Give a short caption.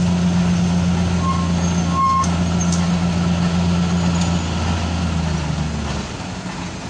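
Large diesel cargo truck's engine running at a low, steady drone as the truck edges slowly round a tight hairpin bend.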